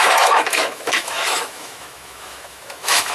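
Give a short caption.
Handling noise from a plastic laptop case being worked on a wooden table.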